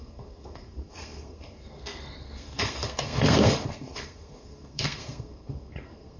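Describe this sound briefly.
Scattered light clicks and taps of plastic and metal as parts of a Stihl MS250 chainsaw's rear handle and shroud are handled and fitted by hand.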